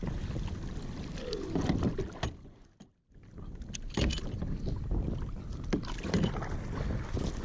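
Wind buffeting the microphone and choppy water slapping against a plastic kayak hull, with a few sharp knocks. The sound cuts out almost completely for about half a second a little past the middle.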